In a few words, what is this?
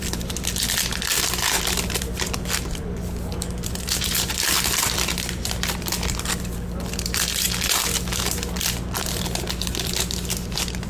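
foil wrapper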